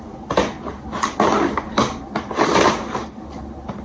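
Giant plastic Rubik's cube being turned by hand: a few sharp plastic clacks over the first two seconds as layers are twisted, with softer sliding and scraping between them.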